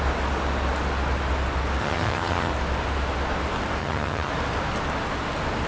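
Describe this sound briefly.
Steady rushing noise of a river in flood, running high and fast, with a deep low rumble beneath it.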